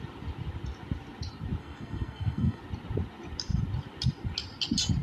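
Two people eating noodles fast from bowls: spoons and forks clicking against the bowls among soft, irregular low thumps, with a quick run of clicks about three and a half to five seconds in.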